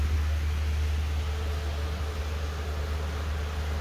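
Parking-lot tram running, heard from aboard: a steady low rumble with an even hiss over it and a faint whine.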